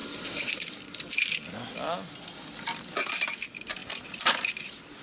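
Metal climbing hardware, carabiners and hooks on a harness, clinking and jangling as it is handled, in several short bursts.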